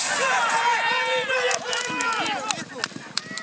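Racehorses breaking from a starting gate: a sudden loud clatter as the stall doors fly open, then many people shouting, with sharp knocks scattered throughout.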